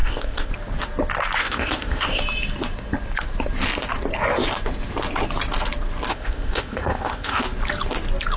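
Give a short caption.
Fresh whole strawberries being bitten and chewed close to a clip-on microphone: a dense run of small, sharp bite and mouth clicks.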